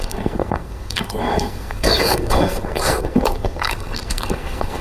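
Close-up eating sounds of a man eating pork curry and rice by hand: fingers squishing and mixing the rice and curry, then wet chewing and mouth clicks as he takes a handful of pork. Many short clicks and smacks, busier in the second half.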